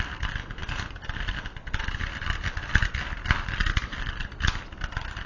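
Plastic 2x2 puzzle cube having its layers turned by hand in quick succession: a continuous run of irregular clicks and rattling scrapes as the pieces snap into place.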